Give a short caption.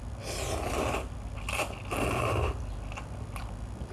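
Cup noodles being slurped off a fork.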